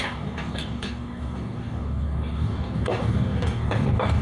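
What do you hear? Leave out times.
Plates and spoons clinking and scraping on a table during a meal: scattered sharp clinks, over a steady low hum.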